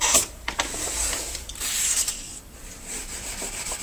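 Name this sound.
sandpaper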